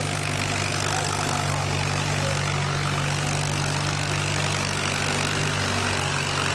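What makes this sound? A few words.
tractor engine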